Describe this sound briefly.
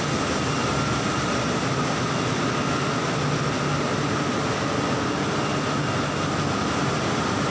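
Industrial banana washing machine running: water jets hissing onto bunches of bananas, over the steady drone of its pumps and conveyor motors, with a constant whine near the top.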